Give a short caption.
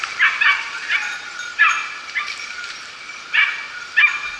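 Hunting dogs barking and yelping on a wild-boar drive: a string of short, high-pitched cries at uneven intervals.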